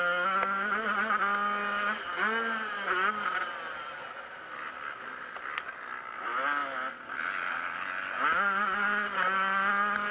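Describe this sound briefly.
Yamaha YZ125 two-stroke motocross engine revving hard, its pitch climbing and wavering as the throttle is worked and gears are run through, in four loud surges with the engine easing off between them.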